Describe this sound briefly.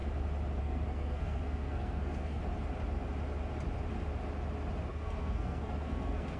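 Car cabin noise while driving on a paved highway: a steady low drone of engine and tyre noise that holds constant throughout.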